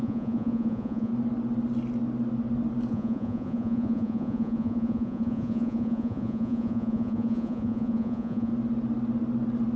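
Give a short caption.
A steady low mechanical hum, with a few faint soft scrapes of a spatula pushing scrambled eggs around a skillet.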